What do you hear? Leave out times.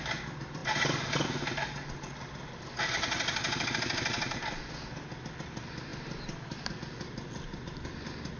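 Yamaha F1ZR two-stroke motorcycle engine running.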